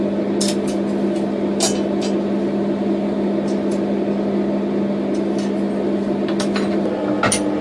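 Scattered light metal clicks and clinks as pieces and tools are handled at a steel workbench and vise, over a steady low electrical hum. The sharpest clinks come about two seconds in and near the end.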